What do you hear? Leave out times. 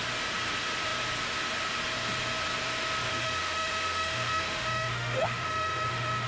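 Steady loud drone of a ferry's engine room.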